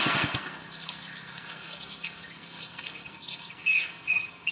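Outdoor ambience: a bird chirping a run of short, high notes about four seconds in, over a faint steady hum. A brief rumble of microphone handling noise opens it.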